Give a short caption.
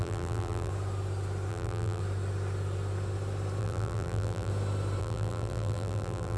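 Diesel engine of heavy earthmoving machinery running steadily.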